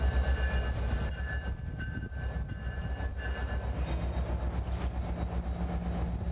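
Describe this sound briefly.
NJ Transit commuter train of multilevel coaches rolling past, a steady heavy rumble of wheels on rail.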